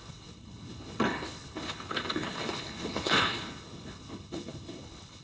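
A few light clicks and taps of a licence plate holder and its screws being handled against a car's front bumper as the screws are started by hand, the sharpest click about three seconds in.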